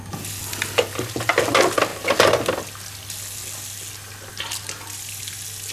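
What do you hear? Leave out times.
Plastic handset of a rotary desk telephone being put down and clattering onto its cradle: a cluster of clicks and knocks.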